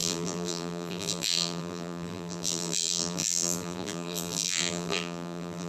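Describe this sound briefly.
Raw shrimp being peeled by hands in thin plastic gloves.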